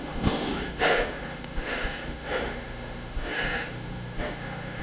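A man breathing audibly into a microphone in a pause between phrases: several faint, short breaths over a low steady electrical hum.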